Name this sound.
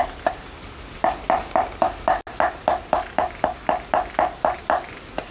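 cleaver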